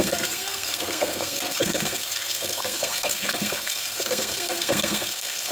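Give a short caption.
Water from a hose splashing steadily onto a bamboo water-driven contraption and pouring into a concrete tank, with frequent short clicks and splashes throughout.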